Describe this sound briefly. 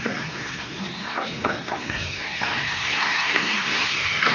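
Water spinach stir-fried in a wok: the greens sizzle in hot oil while a metal ladle stirs, scraping and clinking against the pan.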